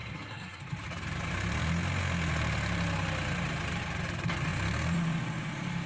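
Sonalika DI tractor's diesel engine running while hitched to a loaded soil trolley; its note grows louder about one and a half seconds in, drops briefly near the end, then picks up again.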